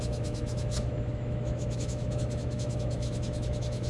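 Sandpaper, 220 grit, rubbed by hand over the front edges of a pair of micarta knife scales held together: a fast, even back-and-forth scratching that runs without a break.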